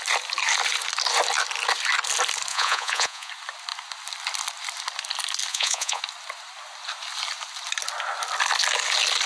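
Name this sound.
chewing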